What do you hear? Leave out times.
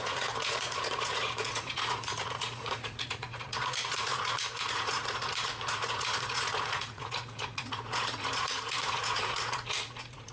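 Dense, rapid plastic clicking and clattering of a toy being handled and worked.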